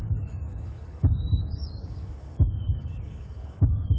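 A heartbeat-like suspense effect in the soundtrack: deep, low thuds about every second and a quarter, with a faint high held tone over them.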